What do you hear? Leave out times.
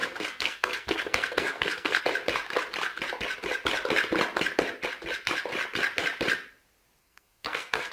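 Eggs and sugar beaten by hand with a whisk in a bowl: fast, steady tapping strokes against the bowl.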